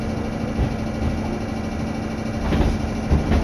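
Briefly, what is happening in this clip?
Electric commuter train hums steadily while standing.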